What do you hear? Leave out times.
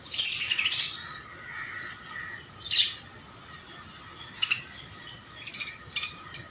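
Budgerigars chirping and warbling.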